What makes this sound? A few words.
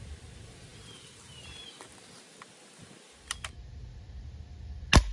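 air rifle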